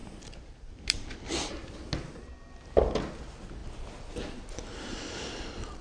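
Handling sounds: a sharp click a little over half a second in, then a louder knock about two and a half seconds in as a camera is set down on a wooden workbench. After that comes a soft rustle of a cloth being rubbed over the hands.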